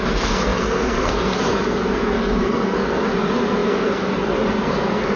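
Honeybees buzzing around an open hive, a steady dense hum, with a couple of sharp clicks at the very start.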